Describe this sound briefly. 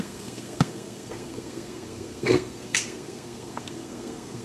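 A bottle cap pried off a gushing homebrew milk stout with a sharp pop.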